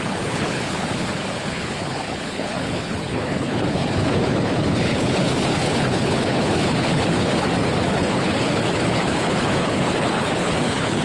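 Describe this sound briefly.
Ocean surf breaking and washing up on a beach, a steady rush that swells and fades as the waves come in, with some wind on the microphone.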